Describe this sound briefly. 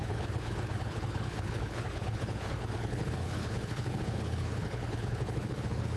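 Harley-Davidson 121-cubic-inch V-twin of a 2024 CVO Road Glide ST running through a Chromeworks 2-into-2 exhaust with louvered baffles. It idles steadily.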